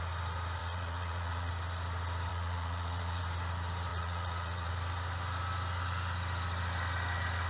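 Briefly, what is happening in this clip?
John Deere 4250 tractor's six-cylinder diesel running steadily under load while mowing hay, with its mower running. The sound grows gradually louder as the tractor comes closer.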